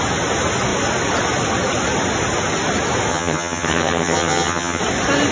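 Mountain stream flowing over rocks: a steady, even hiss of running water.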